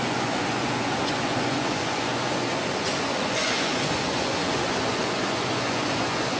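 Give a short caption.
Steady, loud running noise of a PET bottled-water production line's machinery at its film shrink-wrapping packer, with a low hum and short hissing bursts several times.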